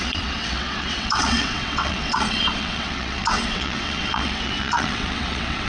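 WAP-7 electric locomotive and its coaches approaching slowly: a low steady rumble with sharp clicks about once a second.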